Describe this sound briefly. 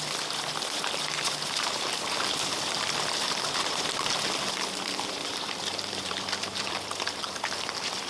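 A group of feral hogs feeding on bait corn: a steady patter of small crunching and rooting clicks as they chew and nose through the pile.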